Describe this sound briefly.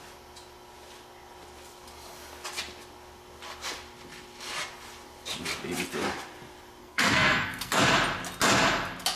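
Hammer blows on steel tooling while a new ball joint is driven into the steering knuckle. A few separate strikes come first.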